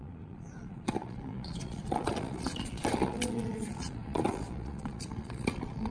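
Tennis ball being hit by rackets and bouncing on a hard court during a rally: a series of sharp pops and thuds, the loudest about two and a half seconds in.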